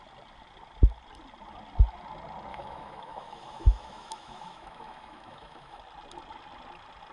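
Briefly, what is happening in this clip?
Goliath grouper barking.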